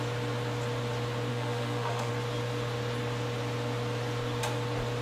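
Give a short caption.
Steady low mechanical hum with a thin, higher steady tone above it, broken only by a few faint light clicks.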